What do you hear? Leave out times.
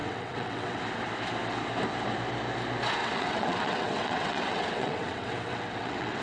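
Trailer-mounted wood chipper running at working speed as an excavator's grapple feeds it branches: a loud, steady engine and machinery noise that dips briefly a couple of times.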